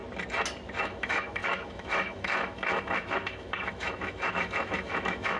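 A spring-handled chipping hammer working slag off a fresh stick weld on galvanized structural steel: quick, rhythmic scratchy metal strikes and scrapes, about four a second.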